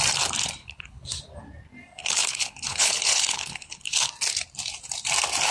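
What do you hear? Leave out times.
Plastic packaging crinkling and rustling in irregular bursts, the kind of noise made by handling soft plastic packs of gloves.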